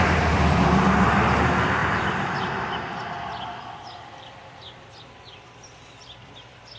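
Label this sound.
car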